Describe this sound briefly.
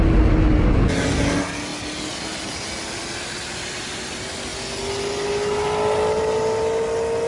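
Supercharged V8 sports cars at full throttle in a highway roll race: long engine pulls that climb steadily in pitch through each gear.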